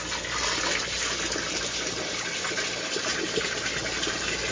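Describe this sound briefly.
Water from a hose pouring steadily into a plastic bucket of sugar, a continuous splashing gush as the bucket fills for sugar syrup.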